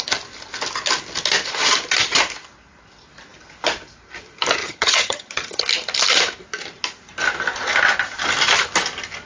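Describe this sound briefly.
Cardboard charger box and its paper insert handled and opened: irregular bursts of rustling, scraping and sharp clicks of cardboard as the white wall charger is worked out of its tray.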